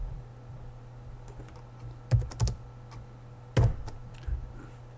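Computer keyboard typing: a few scattered keystrokes, a quick run of several about halfway through, and one sharper, louder key press a little later, over a faint low steady hum.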